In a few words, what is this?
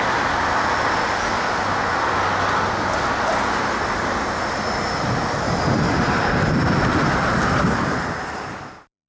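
crossing bell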